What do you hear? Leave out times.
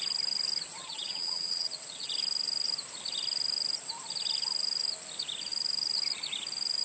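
Outdoor swamp ambience: a steady high-pitched insect drone.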